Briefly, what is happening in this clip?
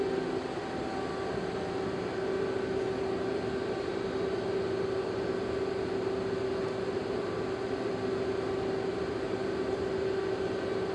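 Steady machine hum with a constant mid-pitched tone from a Yama Seiki SW32 CNC Swiss lathe and its VITO magazine bar loader running, heard at close range.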